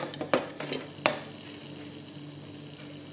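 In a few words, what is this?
mixing bowl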